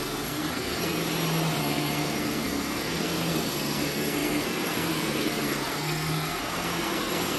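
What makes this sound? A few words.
vacuum cleaner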